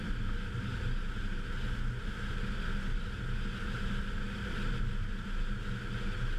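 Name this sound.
truck exhaust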